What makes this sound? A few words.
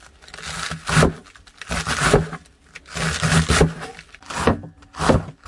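cabbage chopping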